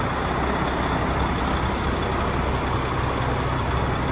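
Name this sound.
truck engine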